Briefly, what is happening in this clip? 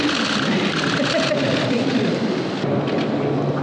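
Indistinct chatter of people in a hall, with scattered sharp clicks of camera shutters as photographers shoot.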